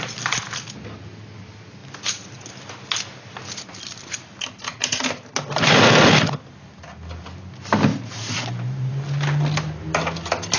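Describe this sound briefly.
Someone rummaging through belongings in a cabinet: a scattered run of small clicks, clatters and metallic clinks.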